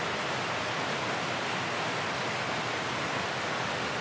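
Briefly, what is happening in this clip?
Flowing water rushing steadily, an even unbroken hiss.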